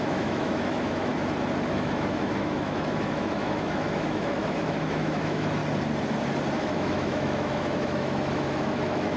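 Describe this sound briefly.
Fiat tractor's diesel engine running steadily under load, driving a wheat thresher by belt from its PTO, together with the thresher's spinning drum and pulleys: a loud, even machine drone.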